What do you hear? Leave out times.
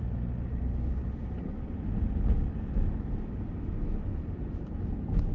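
Car driving at low speed on city streets, heard from inside the cabin: a steady low rumble of engine and tyre noise.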